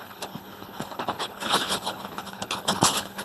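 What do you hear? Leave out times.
Rustling, scraping and scattered clicks from handling crinkly foil-faced bubble insulation.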